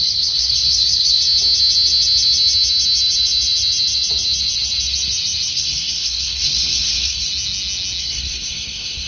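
Cicadas calling in a steady, high-pitched, rapidly pulsing drone that fades out gradually toward the end.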